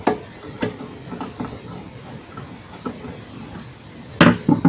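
Light clicks and scrapes of a screwdriver working a screw out of a UPS's casing, then a quick cluster of louder knocks about four and a half seconds in as the unit and tools are handled on the bench.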